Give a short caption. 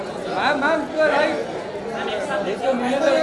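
Crowd chatter: many overlapping voices talking at once, none standing out clearly.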